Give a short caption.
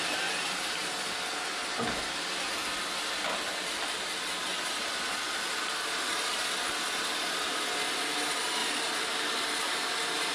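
iRobot Roomba 565 robot vacuum running across a wooden floor, a steady hum of its vacuum motor and brushes.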